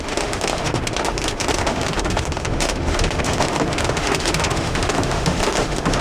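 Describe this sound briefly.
Heavy rain hitting the roof and windshield of a moving car, heard from inside the cabin as a dense, steady patter over a low, steady rumble of tyres on the wet road.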